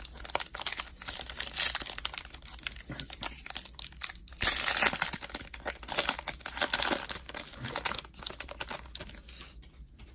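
Foil trading-card pack wrapper being torn open and crinkled by hand, an irregular crackling that is loudest for a couple of seconds about halfway through.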